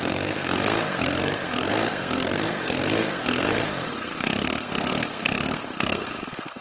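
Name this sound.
string trimmer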